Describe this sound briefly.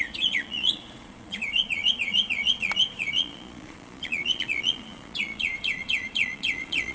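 Northern mockingbird singing: phrase after phrase of quick, repeated high notes, each phrase repeated several times before the bird switches to another, with short pauses between.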